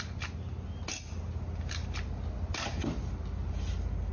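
Taurus PT 92 replica airsoft pistol firing several shots at a soda can, each a sharp snap, the loudest about a second in and near three seconds, with fainter clicks between. One BB strikes the aluminium can and knocks it over.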